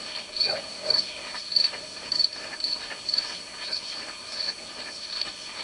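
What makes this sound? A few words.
cricket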